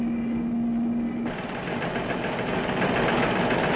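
A motor engine running with a rough, rapid beat. It cuts in suddenly about a second in, replacing a steady low hum.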